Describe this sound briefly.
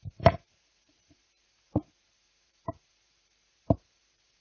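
Handling noise on a handheld microphone.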